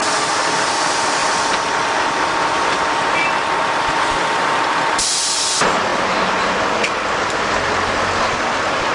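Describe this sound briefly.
Steady road-vehicle and traffic noise.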